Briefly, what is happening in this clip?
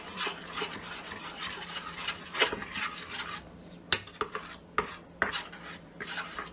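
A spoon stirring barbecue sauce mixed with brown sugar and Italian dressing in a small stainless steel bowl. It scrapes round the metal with a wet rasp and knocks against the sides in irregular clicks.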